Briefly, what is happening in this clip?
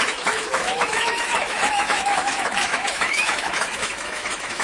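Audience applauding, with a few voices calling out over the clapping.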